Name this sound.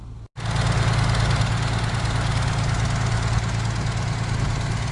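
boat engine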